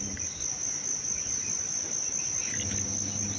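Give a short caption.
Steady high-pitched insect trill running without a break.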